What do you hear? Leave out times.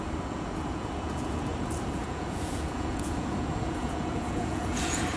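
Norfolk Southern manifest freight train's three diesel locomotives, an EMD SD60E leading a GE C44-9W and a GE ET44AC, approaching and passing. Their low engine drone grows steadily louder as they come by.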